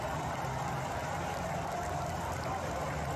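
Stadium crowd roaring in celebration of a goal, loud and unbroken.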